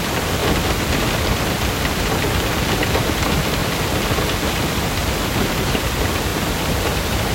Sound effects > Natural elements and explosions
Rain hitting car
Light rain hits a car.
rain, weather